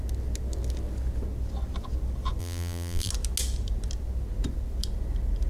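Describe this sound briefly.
Hand crimping pliers clicking and creaking as a heat-shrink butt connector is crimped onto a red cable, with small scattered clicks of handling.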